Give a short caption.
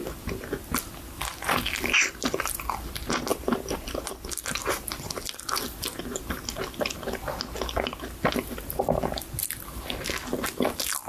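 Close-miked eating of a chocolate cream-filled choux pastry: bites and steady chewing, with many small sharp clicks coming irregularly throughout.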